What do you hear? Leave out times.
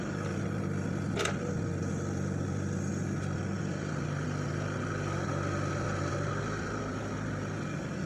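Hitachi mini excavator's diesel engine running steadily under work.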